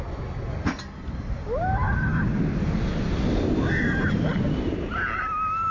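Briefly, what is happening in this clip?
Slingshot reverse-bungee ride launching.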